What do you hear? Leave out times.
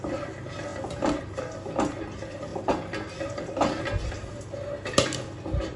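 Popcorn kernels popping in a covered stainless-steel kadhai, scattered sharp pops knocking against the steel plate lid, while a wooden spatula stirs the kernels with a steady rustle.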